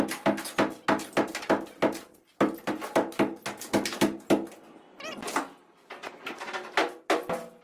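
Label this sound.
hammer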